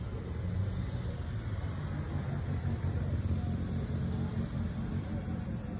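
Classic rally cars driving slowly past one after another, their engines running with a steady low rumble over street noise.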